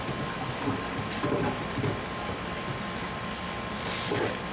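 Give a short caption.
Removable parts of an undercounter ice machine being fitted back into its food zone.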